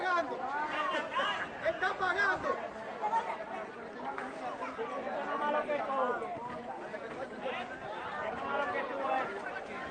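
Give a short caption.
Several people chattering and calling out at once, the overlapping voices too jumbled for any words to come through.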